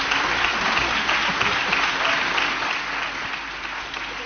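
A large audience applauding, a dense steady clapping that eases slightly about three seconds in.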